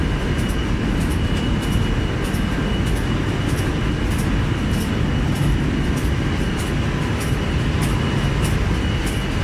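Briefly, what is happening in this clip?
Gravure printing press running.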